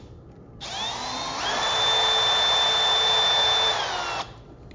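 Cordless drill driving a screw into the foot of a foam taxidermy mannequin: the motor starts about a second in, speeds up, runs steadily as a whine for about three seconds, then stops.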